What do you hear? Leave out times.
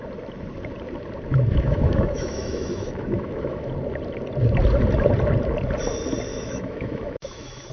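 Scuba diver breathing through a regulator underwater.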